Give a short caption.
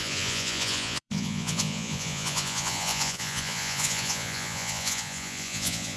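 Model trains running on the layout.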